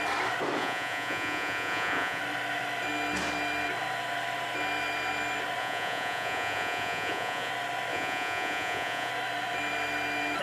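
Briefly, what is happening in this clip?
Printrbot Play 3D printer running a print.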